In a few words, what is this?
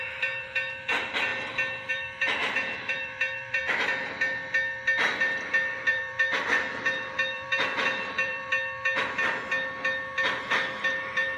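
model train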